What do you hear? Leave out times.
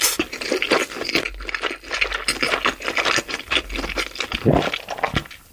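Close-miked eating of a sauce-glazed grilled whole chicken leg: biting and tearing meat off the bone and chewing with the mouth open. There are many irregular sharp crunching clicks, broken by a few short pauses.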